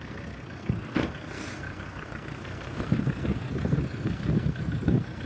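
Land Rover Discovery Td5's 2.5-litre five-cylinder turbodiesel idling, with a sharp knock about a second in.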